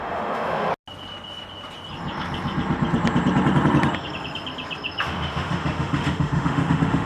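An engine running with a low, pulsing rumble that swells about two and a half seconds in and stays strong, with a thin steady high tone above it. The sound cuts out briefly a little over half a second in.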